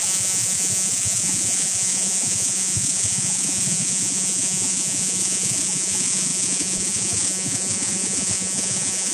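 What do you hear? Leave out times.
Waterfall plunging onto rocks: a loud, steady rush of falling water.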